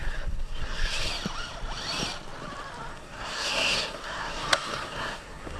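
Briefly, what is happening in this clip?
Electric RC crawler truck's sensored brushless motor whining up and down in pitch as the truck climbs and churns through grass and mud.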